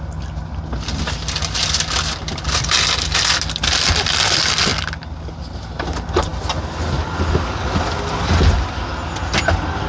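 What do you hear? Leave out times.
Close-up eating sounds: chewing crispy fried chicken.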